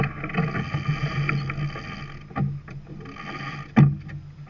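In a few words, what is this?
sailboat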